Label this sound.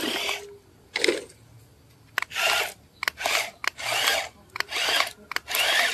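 RC toy excavator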